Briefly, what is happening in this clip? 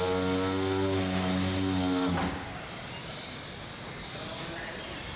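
Car assembly plant machinery.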